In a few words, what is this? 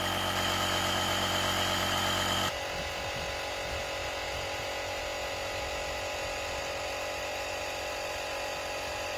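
air compressor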